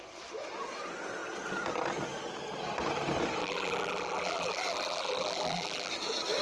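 Electric drive of a 1/10-scale RC rock crawler whining as it drives through a muddy puddle, its pitch rising and falling with the throttle. Two sharp knocks come about two and three seconds in.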